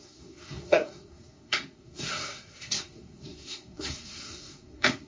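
Scattered light clinks and knocks of a steel spoon against a steel oil bowl and an iron tawa as oil is spread on a thepla, with a short scrape about two seconds in.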